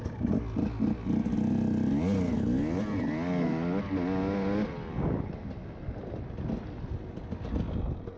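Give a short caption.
Dirt bike engine revving up and down as it is ridden, the pitch rising and falling several times.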